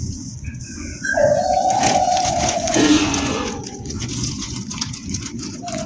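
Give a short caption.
A dog whines.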